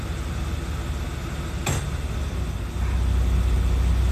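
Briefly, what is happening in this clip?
Mercedes-Benz C240 (W202) V6 engine idling, heard from inside the cabin.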